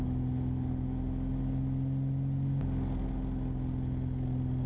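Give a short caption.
Single-engine aerobatic propeller plane's piston engine droning steadily at high power.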